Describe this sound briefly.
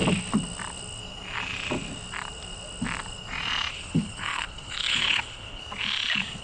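Frogs calling at night.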